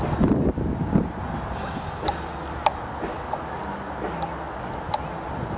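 Wind buffeting the microphone, surging into a low rumble about half a second in and again near the end, with a handful of high, short metallic pings that ring briefly, a second or more apart.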